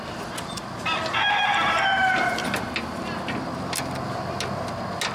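A rooster crowing once, a long call starting about half a second in and lasting nearly two seconds. A few light clicks follow.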